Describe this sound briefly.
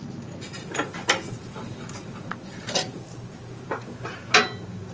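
Scattered clinks and knocks of small metal engine parts and hand tools being handled on a workbench.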